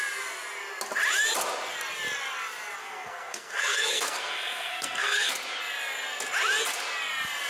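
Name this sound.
nail gun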